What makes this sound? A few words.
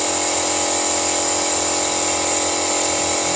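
car engine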